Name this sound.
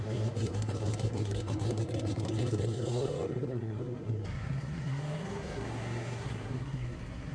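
truck engine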